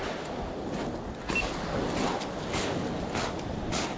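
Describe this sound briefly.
Waves washing on the shore, with wind buffeting the microphone.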